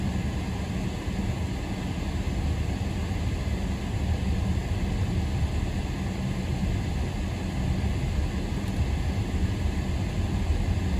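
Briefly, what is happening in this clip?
Steady low engine drone and tyre-on-road noise inside the cabin of a moving car.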